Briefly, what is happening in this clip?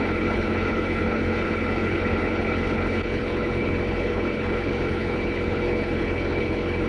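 Sandblasting cabinet running.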